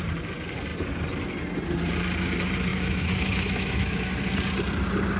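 An engine idling steadily: a low, even hum, with a steady tone growing stronger about one and a half seconds in.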